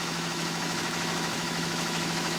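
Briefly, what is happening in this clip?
Engine of a portable drum concrete mixer running steadily, a constant even hum, with a few faint knocks now and then.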